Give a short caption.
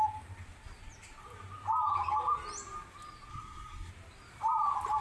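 Zebra doves (perkutut) cooing back and forth.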